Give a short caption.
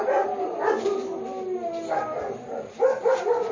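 Akita dog whining and howling in long cries that slide down in pitch, one after another.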